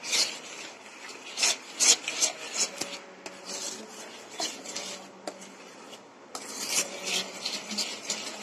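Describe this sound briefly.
Metal spoon stirring milk in a steel bowl, with irregular scrapes and clinks against the bowl's bottom and sides throughout.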